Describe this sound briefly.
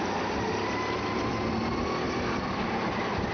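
Go-kart engine running hard, heard from on board, its pitch rising and falling slowly as the kart accelerates and eases for corners.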